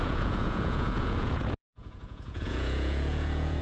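Hero XPulse 200's single-cylinder engine riding at road speed under a heavy rush of wind noise. The sound cuts out abruptly about one and a half seconds in, then comes back as the engine running steadily at low revs.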